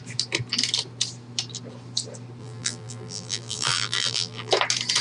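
A corkscrew working the cork out of a beer bottle: a run of small clicks, scrapes and squeaks from the screw and the cork, with a sharper click about three and a half seconds in.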